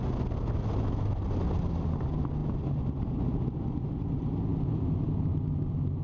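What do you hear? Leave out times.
TVR Cerbera Speed Six's straight-six engine accelerating hard through the gears, its note climbing and dropping back at each gear change.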